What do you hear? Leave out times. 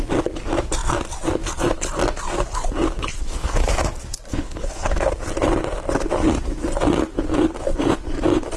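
Freezer frost being bitten and chewed close to a clip-on microphone: a dense, continuous crunching of the packed frost.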